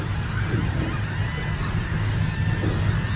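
Boat engine running, a steady low drone with a faint hiss of wind and water over it.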